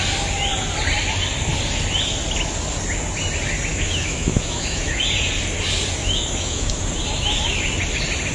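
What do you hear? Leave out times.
Birds chirping in many short calls over a steady, high-pitched insect drone.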